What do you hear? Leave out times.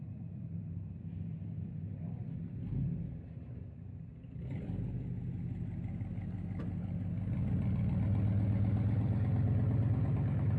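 A car engine running steadily.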